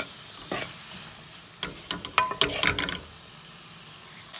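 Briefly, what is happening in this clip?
Wooden spatula stirring and scraping chopped onion and tomato as they fry in oil in a pan.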